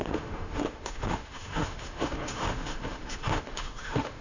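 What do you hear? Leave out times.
Refrozen shaved ice being bitten and chewed close to a lapel microphone: a continuous run of sharp crunches and crackles.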